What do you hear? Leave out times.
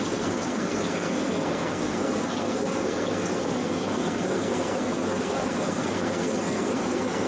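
Aquarium water running steadily, a continuous trickling and pouring sound with faint small ticks, typical of a tank's filter or circulation outflow.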